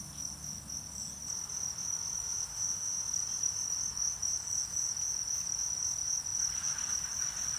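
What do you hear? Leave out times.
Insects trilling in a steady, rapidly pulsing high-pitched chorus that goes on without a break.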